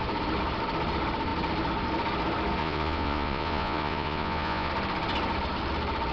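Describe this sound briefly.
Shop-built fixed-stroke reciprocating hammer, converted from an old riveter, running steadily as it hammers a bead into a sheet-metal floor pan between dies. It makes a continuous, even machine drone with a steady high hum.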